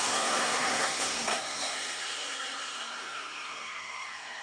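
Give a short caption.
Abrasive chop saw starting up and cutting through 3-inch mild steel exhaust pipe.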